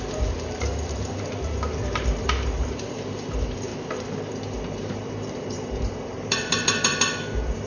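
Silicone spatula scraping thick blended chilli spice paste out of a plastic blender jug into a pot, with a few light taps of spatula on jug and a soft frying hiss. Near the end comes a brief rapid squeaky rattle.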